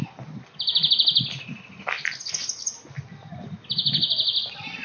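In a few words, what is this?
bird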